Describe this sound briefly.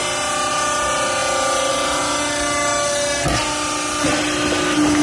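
Hydraulic power unit of a vertical wiper-rag baler running with a steady hum while the press plate compresses cloth.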